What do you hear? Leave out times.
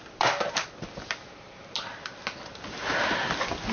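Snack packages being handled in an open cardboard subscription crate.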